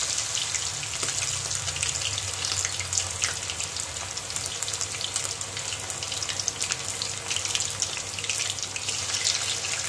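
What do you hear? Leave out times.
Marinated chicken pakoda pieces deep-frying in hot oil in a kadai.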